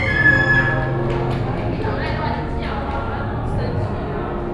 Various shops voices, Tourists, Winery transformed into exhibition and shops